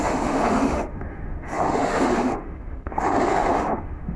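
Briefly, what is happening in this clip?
Goat being hand-milked into a bucket of frothy milk.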